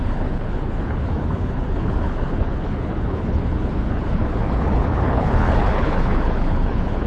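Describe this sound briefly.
City street traffic: a steady rumble of vehicles.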